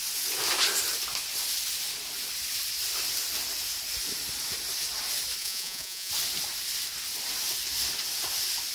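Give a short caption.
Several pigs rooting and shoving through fresh straw bedding: a steady dry rustle of straw.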